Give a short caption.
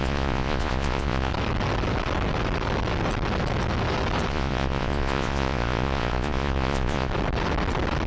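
Loud, steady rush of wind buffeting the microphone over the drone of a motorboat running at speed, with its churning wake underneath.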